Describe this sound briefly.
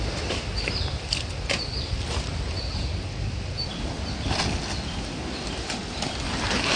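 Scattered rustles and knocks of dry sticks and fallen leaves as flour-coated tender coconuts are set on a small wood fire.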